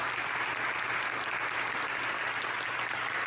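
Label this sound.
applause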